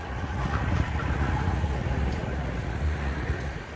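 Low, uneven outdoor rumble of background noise, with faint voices in it.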